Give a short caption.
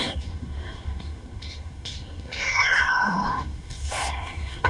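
A cat meowing.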